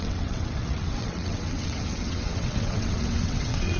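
Fish frying on a hot griddle, a steady sizzling hiss, over a low rumble of road traffic.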